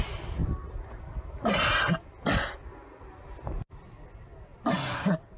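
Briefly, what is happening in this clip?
A person coughing hard and loudly: one cough.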